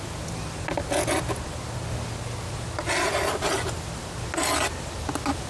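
A knife scraping minced garlic off a plastic cutting board into a cast iron Dutch oven: several short scraping strokes, a few of them starting with a sharp tap.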